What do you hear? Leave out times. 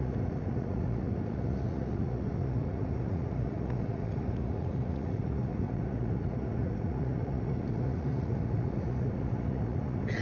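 Steady cabin noise of an Airbus A380 in flight on its approach descent, heard from the upper deck: an even low rumble of engines and airflow. A few faint clicks sound over it.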